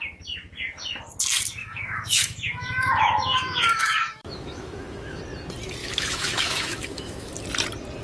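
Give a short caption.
Sharp clicks of raw potato being cut into chunks on a boti's curved iron blade, with small birds chirping.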